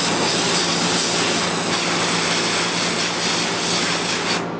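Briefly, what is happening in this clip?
Can of compressed air duster spraying in a long steady hiss onto wheel bearings to freeze them, shrinking them to fit into the heated Garelli VIP engine case.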